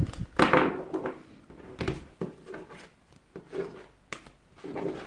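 Rigid plastic card holders clicking, sliding and tapping against each other and on a wooden desktop as a stack of cards is gathered up by hand. There is a low bump at the start, a louder clatter just before half a second in, then scattered short clacks and rustles.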